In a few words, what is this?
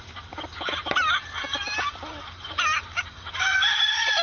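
rooster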